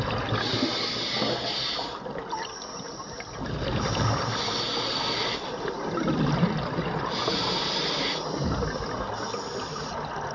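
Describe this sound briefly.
Scuba breathing heard underwater.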